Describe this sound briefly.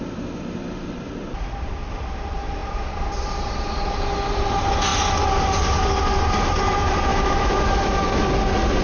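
Freight train with diesel locomotives passing close at speed.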